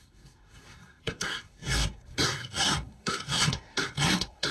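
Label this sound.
metal file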